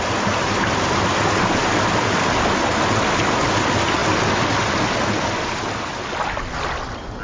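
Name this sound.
stream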